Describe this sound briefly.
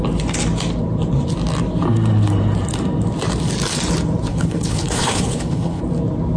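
Plastic shrink-wrap being torn and peeled off a CD album, crinkling with scattered short crackles and snaps.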